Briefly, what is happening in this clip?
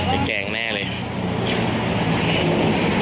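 Steady rush and low hum of road traffic.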